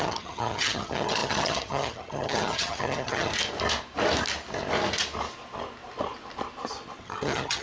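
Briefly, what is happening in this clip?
Black Labrador retriever growling in play while tugging on a rubber toy, in uneven bursts that rise and fall.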